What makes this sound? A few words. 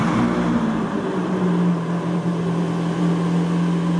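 car engine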